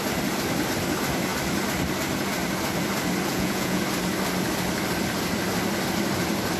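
Komori Lithrone L432 four-colour sheet-fed offset press running: a steady, loud mechanical noise of its drive and rollers, with a low hum and a faint high whine held throughout.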